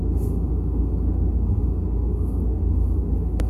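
Steady low rumble of a car's engine and cabin while it idles in stopped traffic. There is one sharp click near the end.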